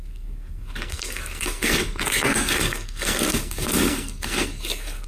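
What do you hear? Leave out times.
Hands squeezing, stretching and folding a large soft slime mixed with clay.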